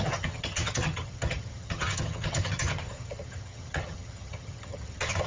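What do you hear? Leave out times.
Typing on a computer keyboard.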